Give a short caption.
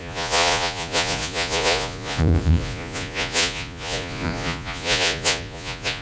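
Rapid, irregular clicking and clacking of a large speedcube's plastic layers being turned by hand.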